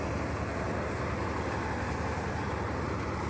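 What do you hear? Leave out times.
Tractor-driven thresher running steadily while chickpea plants are fed into it: a loud, even drone of the tractor engine and the whirring thresher drum.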